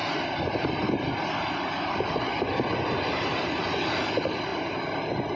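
Sea surf breaking and washing over a rocky shore of boulders, a steady rush of foaming water.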